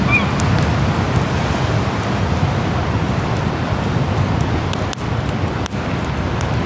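Driftwood campfire crackling, with several sharp pops in the second half, over a steady wash of ocean surf. A bird's short repeated calls stop about half a second in.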